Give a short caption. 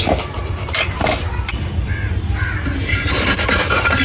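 Birds calling now and then in the background, with scattered knocks and clinks of cooking utensils over a low steady hum.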